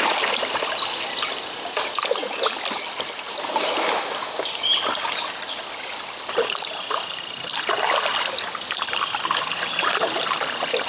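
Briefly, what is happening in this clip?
Kayak paddle strokes splashing and dripping in shallow river water.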